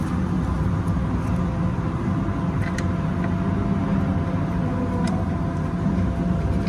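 A steady low mechanical hum with a few faint steady tones above it, and a few light clicks from hands working the fittings on engine-bay pipes, about halfway through and near the end.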